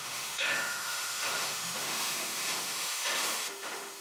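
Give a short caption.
Ground meat and onions sizzling in a nonstick frying pan while a spatula stirs and scrapes through them.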